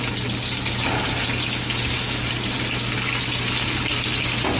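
Lamb and garlic frying in oil in a nonstick pot as cut okra is tipped in: a steady sizzle with fine crackles. A single knock comes near the end.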